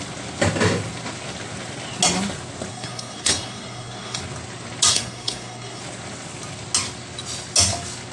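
Pork belly pieces sizzling in a large metal wok as a metal spatula stirs and turns them. The spatula scrapes and knocks against the pan about seven times, every second or so, over the steady sizzle.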